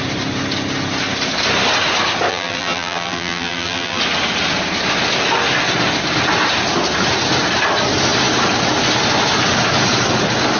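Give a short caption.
Tree root shredder running under load, grinding wood: a steady machine drone under a rattling, crunching grinding noise.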